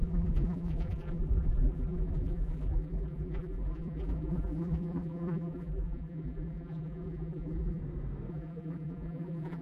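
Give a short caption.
Mercedes-Benz O550 Integro bus's diesel engine running as the bus drives: a steady low rumble with the engine note rising and falling.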